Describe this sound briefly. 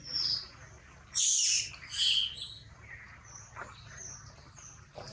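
High-pitched animal chirps and squeals.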